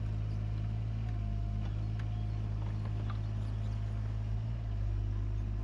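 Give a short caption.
Yanmar SV17ex mini excavator's three-cylinder diesel engine running steadily under work.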